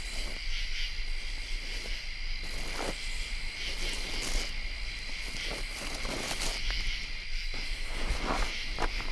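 Steady chorus of crickets, with irregular soft rustling steps that come more often near the end.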